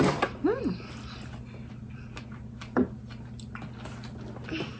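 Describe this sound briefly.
Close-up eating sounds: a loud wet smack as a piece of fruit is popped into the mouth, a brief hummed sound just after it.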